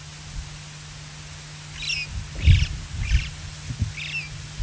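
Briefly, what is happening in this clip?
Birds calling in short chirps, about seven calls spread through most of the stretch, over a steady low hum. Scattered low thumps.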